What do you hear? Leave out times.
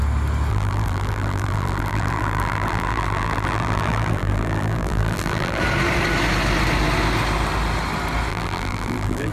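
Highway traffic passing close by, vehicles going past one after another in swells that rise and fade.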